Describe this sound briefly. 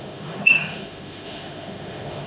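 Piezo buzzer of a homemade non-contact AC voltage detector beeping at a high pitch.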